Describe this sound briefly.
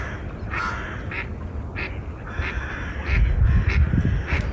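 Birds calling.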